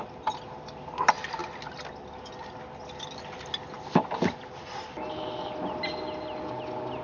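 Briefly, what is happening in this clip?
Water trickling and splashing on a bass boat with several sharp knocks on the deck as a just-caught bass is handled.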